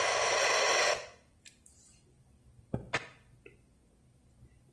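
Pioneer MVH-98UB car radio putting out a steady hiss of static between stations, which cuts off suddenly about a second in as the automatic seek mutes the audio. A few faint clicks follow, with two sharp clicks close together about three seconds in, then near silence.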